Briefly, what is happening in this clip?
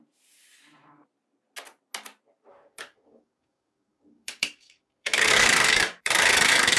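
Small magnetic balls clicking and snapping together as they are handled and fitted into walls, in scattered sharp clicks.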